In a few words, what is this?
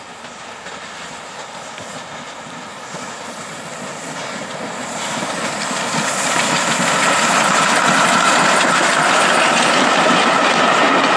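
steam train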